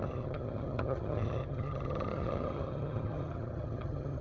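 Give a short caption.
Rock crawler buggy's Ecotec engine running steadily as the buggy crawls, its low note wandering slightly with the throttle.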